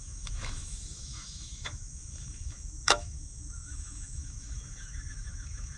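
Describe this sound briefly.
Steady high-pitched insect chorus, with a few sharp clicks and knocks.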